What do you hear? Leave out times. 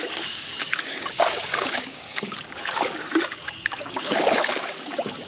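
Kayak paddle strokes: the double-bladed paddle dips into the water on alternate sides, splashing and dripping.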